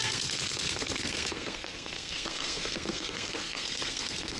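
Paintball markers firing in rapid strings of pops: a dense run of shots for about the first second and a half, then scattered single shots and another quick burst near the end.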